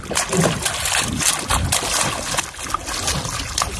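Water splashing and sloshing at the side of a small open fishing boat as a large stingray held at the gunwale flaps in the water, with scattered sharp splashes and knocks.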